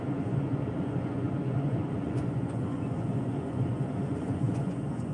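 Steady fan hum with an even hiss.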